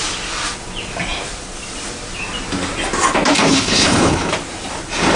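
Glass sliding shower door rolling along its track: quiet at first, then a loud slide about three seconds in and a second, longer slide near the end.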